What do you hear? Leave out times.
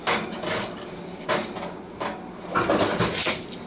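Kitchen knife cutting through a whole onion and knocking down on a plastic cutting board.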